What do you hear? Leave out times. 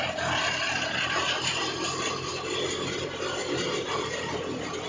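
Tractor-driven wheat thresher running steadily under load as sheaves are fed through it. It makes a loud, even mechanical din with a low engine drone beneath.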